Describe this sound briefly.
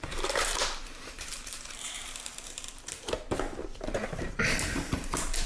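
Plastic shrink-wrap on trading-card boxes crinkling and tearing as it is cut with scissors and pulled off by hand, in irregular bursts of rustling, with cardboard boxes being handled.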